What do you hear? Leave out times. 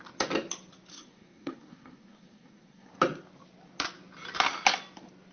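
Small metal objects clinking and knocking against each other and a hard plastic toy as a baby handles them: irregular clinks and clatters.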